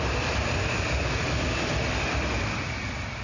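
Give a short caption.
Road traffic passing.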